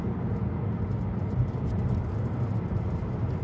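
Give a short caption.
Steady low road and engine noise inside a moving car's cabin.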